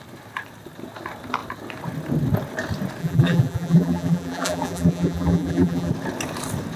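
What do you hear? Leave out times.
Cube Analog hardtail mountain bike ridden over a dirt trail: a low, uneven rumble of tyres on dirt, broken by repeated clusters of sharp rattling clacks from the bike as it goes over bumps.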